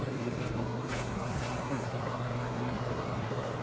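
Steady whir and hum of cooling fans in a rack of running servers and network equipment. There are a couple of faint knocks about a second in.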